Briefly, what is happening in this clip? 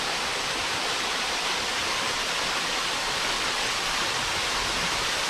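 Steady rush of the Fairy Glen Falls, a woodland waterfall pouring into a rocky pool.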